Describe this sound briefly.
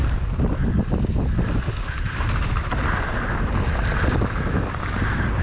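Wind rushing over an action camera's microphone as a mountain bike rides fast downhill, its tyres rolling on dirt, with frequent short rattles and knocks from the bike.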